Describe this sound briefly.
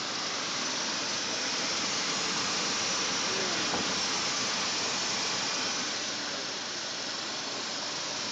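Old Chevy truck's engine running steadily, with a loud hiss over a low, even hum.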